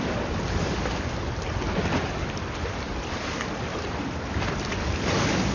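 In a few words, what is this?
wind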